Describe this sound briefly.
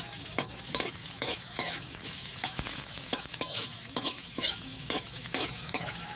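Chopped garlic and onion sizzling in hot oil in a metal wok, with a metal spoon stirring and scraping, clicking against the pan again and again.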